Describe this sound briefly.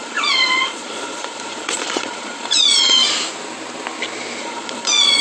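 Kitten meowing.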